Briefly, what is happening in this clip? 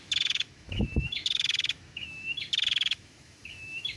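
A caged female prenjak calling without pause.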